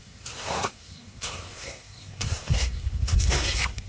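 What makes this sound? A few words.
trowel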